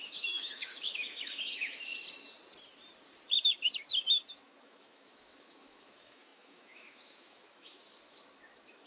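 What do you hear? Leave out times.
Birds chirping and twittering in quick phrases, over a high, steady, trilling buzz. It comes in three long spells with short lulls between.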